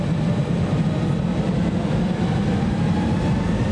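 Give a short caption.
Airbus A320-200's jet engines spooling up for takeoff, heard from inside the cabin.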